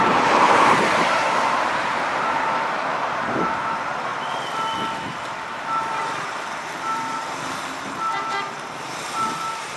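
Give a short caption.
Level-crossing warning signal beeping in an even two-tone pattern while a CSR electric multiple unit runs past on the rails, with repeated swells of wheel and rail noise.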